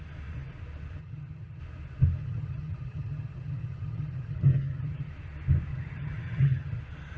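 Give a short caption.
Jeep driving on a rough off-road trail: a steady low engine and drivetrain rumble, with several sharp thuds as the vehicle jolts over bumps.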